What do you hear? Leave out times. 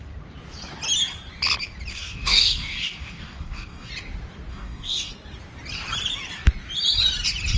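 Rainbow lorikeets calling, with many short, shrill chirps and squawks in quick succession.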